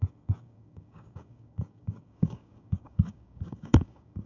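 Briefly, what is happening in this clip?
Handwriting on a touchscreen: irregular taps and short scratchy strokes of the tip against the glass as letters are drawn, coming in clusters with short pauses between words.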